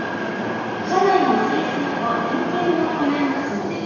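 Odakyu VSE Romancecar electric train rolling slowly into the platform, a steady running noise with a thin constant tone over it.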